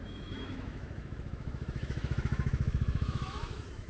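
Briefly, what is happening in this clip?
City street traffic with motorcycles and cars running past under a steady low rumble, with faint voices of people in the background.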